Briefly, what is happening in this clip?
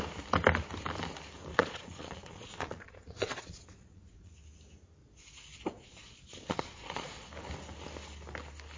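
Hands crushing pressed baking soda blocks, which crunch and crumble in irregular sharp crackles, with short pauses between squeezes.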